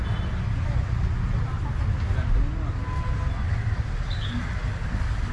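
A steady low rumble with faint voices.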